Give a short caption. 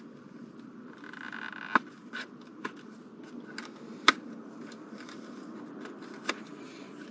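Plastic wrapper of a McNugget Buddies toy being handled and torn open.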